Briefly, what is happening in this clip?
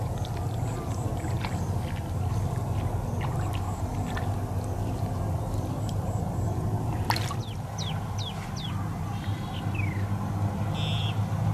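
Shallow water sloshing and trickling as a large fish moves through flooded grass, over a steady low rumble.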